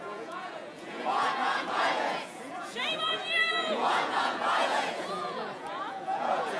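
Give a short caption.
Large protest crowd shouting and yelling, many voices overlapping at once.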